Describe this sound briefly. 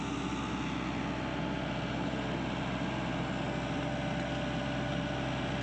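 Sany SY55C mini excavator's diesel engine idling steadily, with no change in speed.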